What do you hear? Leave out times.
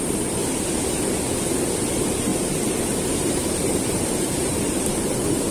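Steady rushing of a small river's flowing water, an even unbroken noise with a faint steady high hiss above it.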